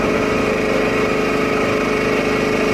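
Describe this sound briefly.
Steel family roller coaster train rolling along its track with a steady running noise and hum, mixed with riders' voices.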